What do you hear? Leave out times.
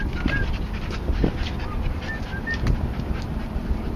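Explosives detection dog panting and sniffing hard in quick, irregular breaths as it searches, with a few faint, short high chirps scattered through.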